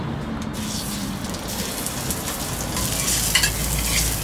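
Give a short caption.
Ground-beef hamburger patties sizzling on a steel flat-top griddle, with sharp clacks of metal utensils striking the plate now and then.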